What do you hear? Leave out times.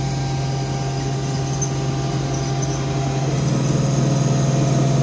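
Spindle of a Printrbot CNC machine running with a steady low hum while an end mill re-cuts a hole through stacked plywood.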